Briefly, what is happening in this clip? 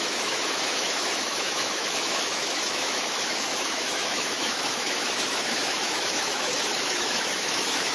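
Heavy tropical rain pouring down, a steady dense hiss of countless drops striking the water of a swimming pool.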